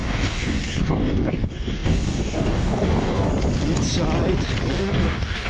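Wind rushing over the camera microphone at riding speed, mixed with mountain bike tyres rolling over dry dirt and the bike rattling and knocking over bumps and roots on a fast descent.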